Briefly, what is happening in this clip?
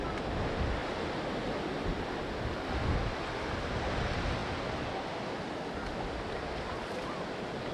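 Ocean surf washing onto the beach in a steady rush.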